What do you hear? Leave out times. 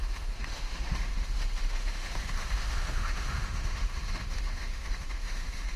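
Kawasaki STX1100 jet ski's three-cylinder two-stroke engine winding up as it pulls a water skier out of the water.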